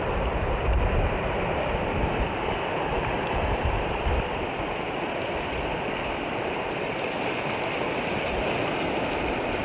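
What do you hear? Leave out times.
Shallow water flowing and rippling over sand into the sea's edge, a steady wash of water noise.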